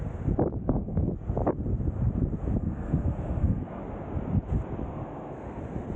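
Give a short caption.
Wind buffeting the camera's microphones in heavy gusts, with ocean surf washing on a sandy shore underneath.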